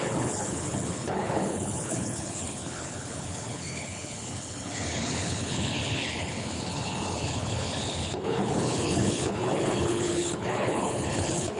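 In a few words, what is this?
forging hammer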